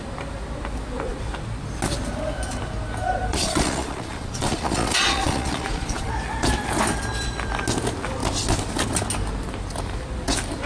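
Boxing gloves striking a hanging heavy punching bag in an irregular string of sharp slaps and thuds, some in quick pairs, the loudest about five seconds in.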